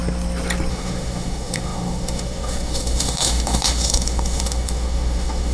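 Freezer frost crackling and crunching in scattered sharp clicks, the loudest a little after three and about three and a half seconds in, over a steady low hum.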